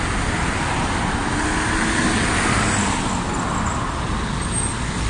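Steady road traffic noise, with a vehicle passing more loudly about one and a half to three and a half seconds in.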